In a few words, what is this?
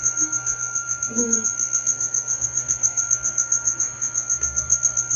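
cricket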